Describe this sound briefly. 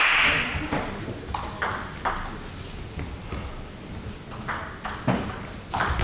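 A table tennis rally: the ball clicks sharply and quickly off bats and table.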